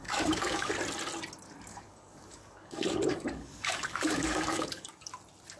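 Runny calcium carbonate slurry sloshing in a metal bucket as a new crucible is swished around in it by hand, in three splashy surges.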